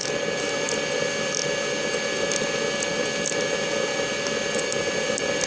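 A steady hum with faint, irregular small clicks over it: a small Phillips screwdriver turning out the screws of a laptop's bottom panel.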